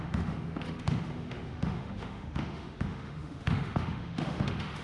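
A basketball being dribbled on a concrete court: a string of short bounces, two or three a second and unevenly spaced.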